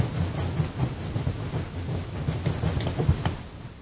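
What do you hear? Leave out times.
Kitchen knife cutting raw chicken leg pieces apart at the joint on a plastic cutting board.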